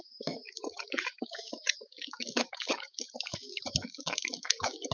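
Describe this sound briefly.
Fingers squishing rice and taro root curry together on a metal plate, a string of small wet clicks and squelches.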